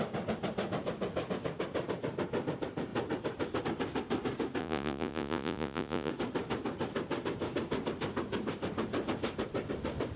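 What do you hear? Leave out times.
NZR Ka class 4-8-4 steam locomotive Ka 942 working hard under load, its exhaust beating in a rapid, even rhythm.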